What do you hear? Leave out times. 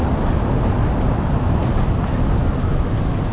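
Steady road and traffic noise from a car driving through city streets: a constant low rumble of tyres and wind.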